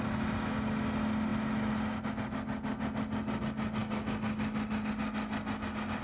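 Farm stock pulling tractor's engine running hard under full load as it drags a weight-transfer sled. About two seconds in the sound turns into a regular pulsing, roughly five beats a second, over a steady low drone.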